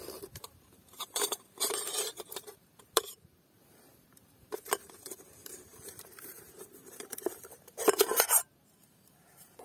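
A camping cook pot and its lid clinking and knocking as they are handled and pulled from a mesh drawstring bag, with rustling of the bag. There is a louder stretch of rustling and clatter about one and a half seconds in, a sharp knock about two and a half seconds in, and another louder clatter near seven and a half seconds in.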